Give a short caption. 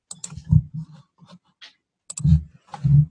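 Clicks and knocks at a computer desk picked up by a desk microphone.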